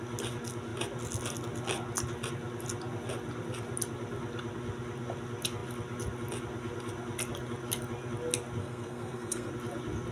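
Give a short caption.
Close-up eating sounds: chewing, small mouth smacks and clicks as kwek-kwek (battered quail eggs) and cucumber slices are bitten and eaten, scattered irregularly over a steady low hum.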